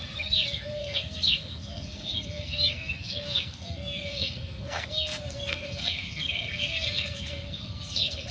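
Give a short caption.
A dense chorus of many small birds chirping and twittering without a break, with a steady wavering chatter of lower bird calls underneath.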